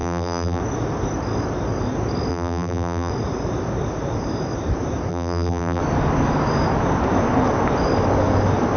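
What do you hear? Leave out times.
Crickets chirping at night: a steady high trill with a slower repeated high chirp, over faint outdoor background noise.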